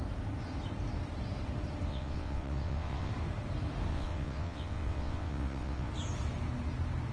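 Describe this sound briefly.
Outdoor residential street ambience.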